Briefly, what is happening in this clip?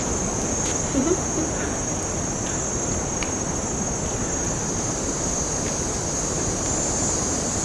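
Steady, high-pitched chorus of forest insects droning without a break.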